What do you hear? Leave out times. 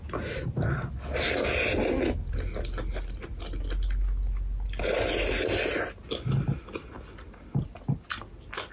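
Close-up eating sounds of a person chewing rice, curry and pork eaten by hand: many small wet chewing and lip-smacking clicks.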